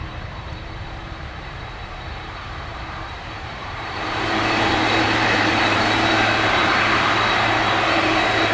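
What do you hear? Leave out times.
Boeing 747-400's four jet engines at takeoff thrust.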